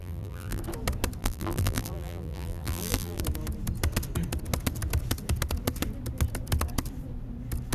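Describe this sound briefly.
Typing on a Chromebook keyboard: a fast, uneven run of key clicks that goes on throughout.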